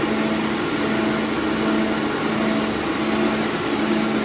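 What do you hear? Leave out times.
Small electric rice milling machine running steadily as it hulls and polishes paddy into white rice.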